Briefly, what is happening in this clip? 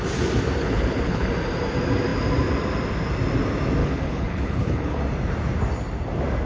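Seoul Subway Line 7 electric train pulling out of the station.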